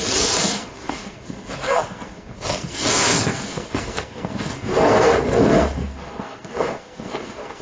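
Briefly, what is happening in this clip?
A cardboard laptop box sliding, scraping and being turned over on a wooden table, in several separate brushing rubs.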